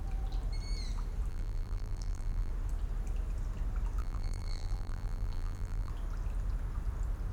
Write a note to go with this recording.
midnight at the cemetery Friedhof Columbiadamm, an teenage owl (Asio otus, Waldohreule) is calling, water dripping from a leaking tap, sounds of a remote party in Hasenheide park, the always present city drone, (Sony PCM D50, Primo EM172)